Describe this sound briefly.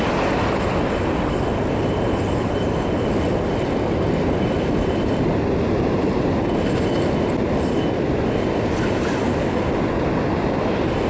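Strong wind buffeting the microphone, a steady loud rumble mixed with the wash of breaking surf. It drowns out the reel and drag while a fish is being played.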